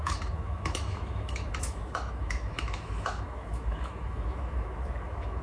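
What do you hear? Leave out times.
Eating sounds: a metal fork clicking and scraping against a plastic tub.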